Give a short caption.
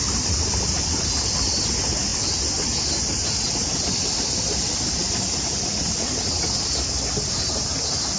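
A dense chorus of summer cicadas singing in the trees: one high, steady buzz that doesn't let up.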